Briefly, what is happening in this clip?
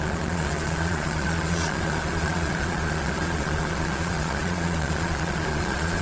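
Steady low mechanical hum, like an engine idling, with a faint steady whine above it; it holds even throughout with no breaks.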